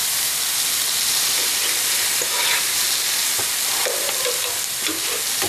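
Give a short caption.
Flat iron steaks sizzling on a very hot grill grate, a steady frying hiss.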